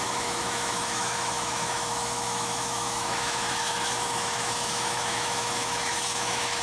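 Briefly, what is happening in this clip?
Wagner Home Decor paint sprayer's HVLP turbine power unit running steadily, blowing air out through the hose and spray gun, with a steady hum in the air rush.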